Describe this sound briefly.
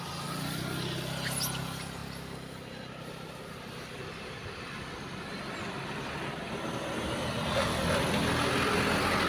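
A motor vehicle passing on the road.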